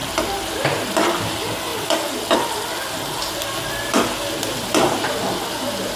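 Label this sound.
stirring spoon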